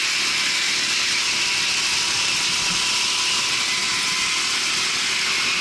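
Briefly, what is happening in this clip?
A rental go-kart's small engine running flat out over a steady rushing noise, its pitch slowly rising and falling with the throttle.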